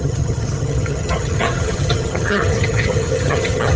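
Domestic duck giving a few short quacks.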